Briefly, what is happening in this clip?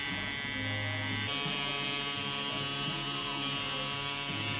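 FK Irons Xion rotary pen tattoo machine running steadily while lining skin: a constant electric hum made of several steady tones.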